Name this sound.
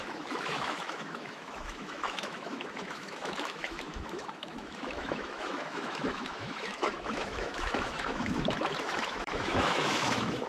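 waves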